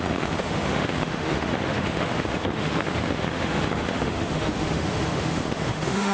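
Multirotor drone's electric motors and propellers running steadily, with wind buffeting the onboard camera's microphone. Near the end the motor pitch wavers briefly up and down.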